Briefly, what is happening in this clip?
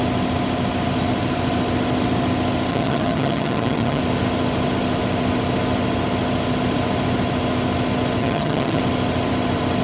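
An engine idling steadily: a constant, even hum that holds the same pitch throughout.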